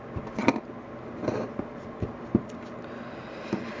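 Scattered light taps and clicks from a plastic ink pad and a rubber stamp being handled and set down on a craft mat, a few knocks sharper than the rest.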